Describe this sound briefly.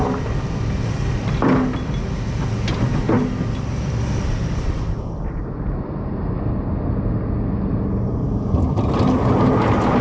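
Takeuchi compact excavator's diesel engine running steadily while the bucket digs and scrapes through riprap stone, with several sharp knocks of rock against steel.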